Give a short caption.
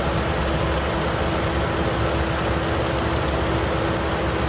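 Yanmar YH6115 combine harvester running steadily while cutting and threshing rice. Its diesel engine and threshing machinery make an even, unbroken drone with a constant hum.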